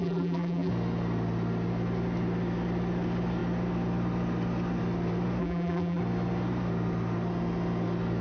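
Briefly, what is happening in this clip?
ASV Posi-Track compact track loader's engine running steadily, heard from the operator's seat in the cab, with an even pitch and level while it carries and grades dirt.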